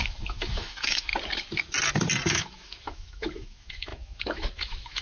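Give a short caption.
Knocks and handling sounds on a small fishing boat.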